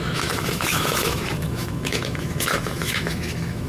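Unpacking noises from a small cardboard accessory box of screwdriver bits: a sharp click at the very start, then scattered light clicks and rustles of cardboard and plastic being handled, with a louder click a little under three seconds in.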